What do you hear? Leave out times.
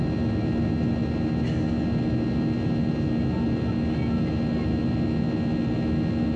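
Jet airliner cabin noise at a window seat in flight: a loud, steady drone of engines and rushing air with a steady low hum running through it.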